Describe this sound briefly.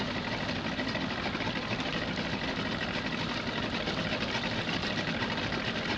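Steady drone of a running engine over a dense, even hiss, holding level with no sharp pops.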